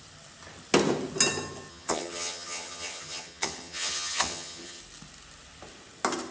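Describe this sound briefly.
Slotted metal spatula scraping and knocking against a metal kadai, stirring onions with ginger-garlic paste frying in mustard oil over a low sizzle.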